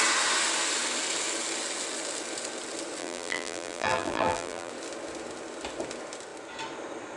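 Thin blini batter sizzling in a hot cast-iron skillet, the hiss loudest at the start and slowly dying down as the pancake sets. Two knocks about halfway through.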